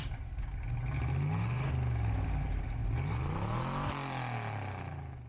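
Car engine revving, its pitch rising and falling several times, the highest rev peaking about four seconds in, then cutting off suddenly near the end.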